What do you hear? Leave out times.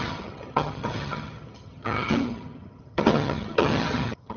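Glass bottles clinking and knocking as they are lifted from a stainless steel rack and set into a plastic bottle crate: a dozen or so irregular knocks, each with a short ringing tail.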